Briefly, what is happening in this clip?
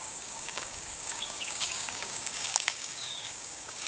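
Insects drone steadily at a high pitch. A bird gives a few short falling chirps, about three in all, and there are scattered sharp clicks.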